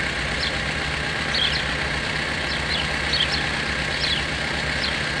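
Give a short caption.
Level-crossing warning bells ringing continuously while the barriers are closed, a steady unbroken ringing tone. Short bird chirps come in here and there over it.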